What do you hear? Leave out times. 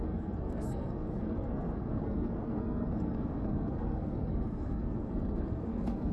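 Steady low road and engine rumble inside the cabin of a moving car.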